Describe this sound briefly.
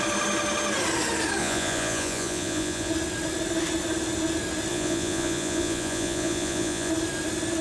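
Power feed motor on a Supermax YC-1-1/2VS milling machine, driving the table with a steady electric whine.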